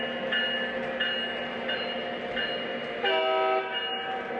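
Lionel O scale Union Pacific Genesis switcher's onboard sound system: a steady diesel engine hum with the locomotive bell ringing about one and a half strikes a second, then a horn blast about three seconds in that drops out briefly near the end.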